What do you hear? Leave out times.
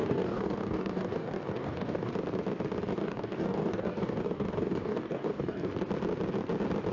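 Fireworks firing in a dense, continuous barrage: ground-fired batteries launching and bursting one on top of another in an unbroken stream of bangs and crackle.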